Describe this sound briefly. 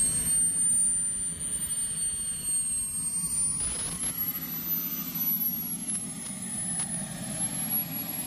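KingTech K-210 G4+ model jet turbine running as the RC jet taxis and stands.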